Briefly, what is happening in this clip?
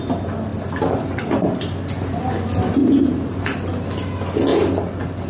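Wet squelching and dripping from hands mashing and mixing panta bhat (cooked rice soaked in water) in steel plates, with scattered small clicks and mouth sounds of eating.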